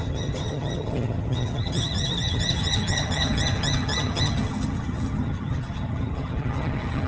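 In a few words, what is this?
bird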